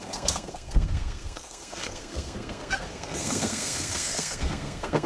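Wind buffeting the microphone and waves against a small boat at sea, with a low gust about a second in and a few short knocks on board.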